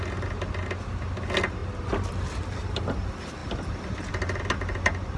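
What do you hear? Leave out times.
Hand ratchet clicking in short runs, with a few sharp metal clinks, as a nut is worked on a car's front suspension, over a steady low rumble.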